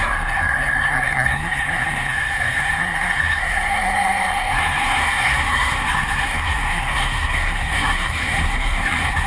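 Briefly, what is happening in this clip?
Onboard sound of a 2012 Zero S ZF9 electric motorcycle racing.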